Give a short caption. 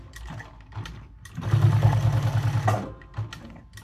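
Jack S5 sewing machine stitching a leather patch onto a cap, in five short runs of fast, even needle rattle. It stops briefly between runs while the cap is turned, with small clicks in the pauses.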